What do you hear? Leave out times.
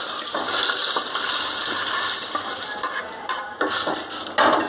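Dry-roasted dried red chillies, curry leaves, lentils and garlic tipped from a metal kadai into a stainless steel bowl, rattling and scraping against the metal, with a few sharper knocks of pan on bowl.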